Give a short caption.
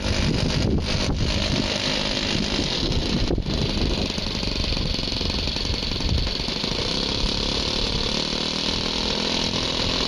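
Hangar 9 Saratoga RC plane's engine running at low throttle as the plane taxis on grass.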